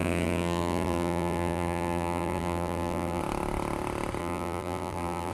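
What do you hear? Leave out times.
Small engine of a motorized bicycle running hard as it climbs a hill.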